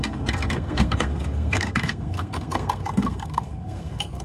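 Rapid metallic clinking of a spoon beating eggs in a steel tumbler, thinning to scattered clinks after about two seconds, with one sharp clink near the end.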